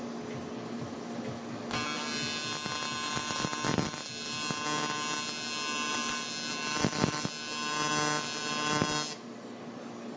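TIG welding arc buzzing on a 3-inch intake hard pipe: it strikes about one and a half seconds in, holds a steady buzz with a hiss for about seven seconds, and cuts off abruptly near the end. A low steady hum runs underneath throughout.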